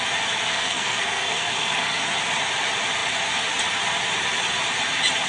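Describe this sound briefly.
Sawmill band saw running steadily as the log carriage moves a hollow, rotten-cored log through the blade to saw off a board.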